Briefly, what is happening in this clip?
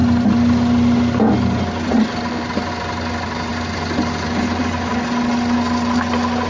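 AO Spencer Model 935 microtome automatic blade sharpener running with a steady motor hum. A few sharp clicks and knocks come through it.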